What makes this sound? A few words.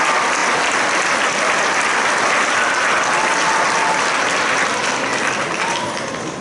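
audience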